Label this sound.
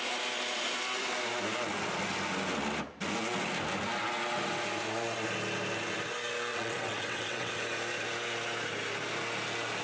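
power tool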